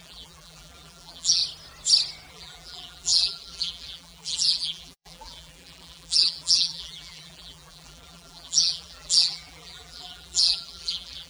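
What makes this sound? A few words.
bird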